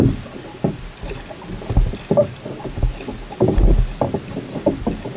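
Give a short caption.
Kayak paddle strokes.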